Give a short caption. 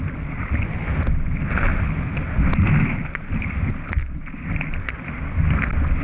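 Whitewater of a rain-swollen creek rushing and churning around a kayak running rapids. Paddle strokes and frequent sharp splashes of spray run through it.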